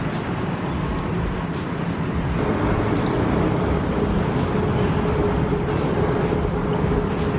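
Steady low rumble of a running vehicle engine, with a steady hum joining about two and a half seconds in and a few faint light clicks.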